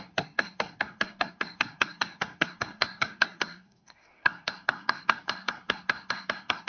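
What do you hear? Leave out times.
Small ball-pein paint hammer tapping rapidly on 0.8 mm oil-resistant gasket paper laid over a metal crankcase cover, cutting out a paper joint against the cover's edge.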